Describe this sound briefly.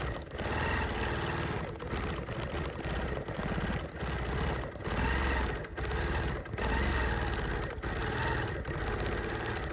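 Sewing machine stitching through the layers of a quilt, running continuously.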